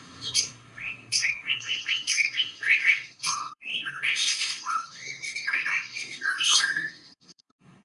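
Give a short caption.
Cage birds calling, a lovebird and a white-rumped shama (murai batu): a steady high-pitched chatter with sharp single chirps.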